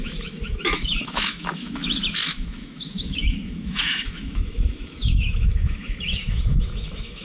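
Small songbirds chirping and singing continuously outdoors, with a few sharp clicks of handling and some low thumps on the microphone, the loudest of them past the middle.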